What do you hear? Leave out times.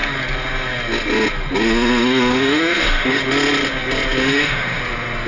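Kawasaki KX65 two-stroke single-cylinder dirt bike engine revving hard under way.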